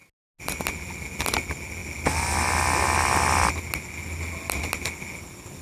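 Steady high trilling of night insects, crickets or similar. It is broken by a series of sharp clicks, and by a rustling noise lasting about a second and a half around the middle. The sound cuts out completely for a moment just after the start.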